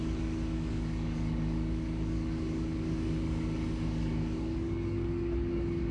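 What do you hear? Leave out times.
Rebuilt Edmiston hydraulic circular sawmill running steadily, its motor humming loudly while the large circular blade saws through a log on the carriage.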